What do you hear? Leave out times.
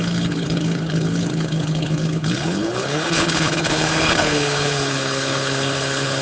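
Portable fire pump engine idling steadily.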